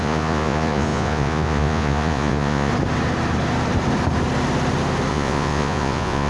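A vehicle engine running steadily under a constant rushing noise.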